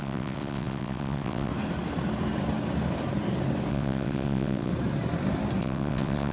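Many scooter and motorcycle engines running together, a steady low drone that grows slightly louder about halfway through.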